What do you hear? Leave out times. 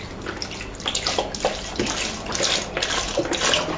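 Milk being poured into the cream ingredients.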